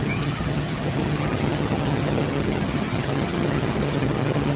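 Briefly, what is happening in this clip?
Small waves breaking and washing up on a shallow sandy beach, a steady rushing surf with wind buffeting the microphone.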